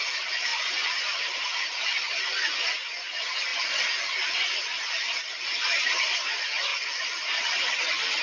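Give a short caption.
Heavy rain falling steadily, a dense even hiss, with faint high squeals of children playing in it now and then.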